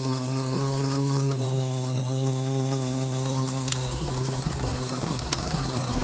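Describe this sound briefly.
Small quadcopter's brushless motors and propellers buzzing in flight.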